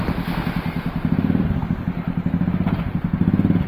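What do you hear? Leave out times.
An engine running close by with a fast, even, low pulse, growing louder and softer.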